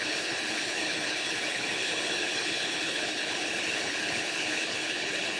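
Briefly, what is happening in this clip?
ATR 42-500 turboprop's engine running steadily nearby: a loud, continuous turbine whine over a rushing roar.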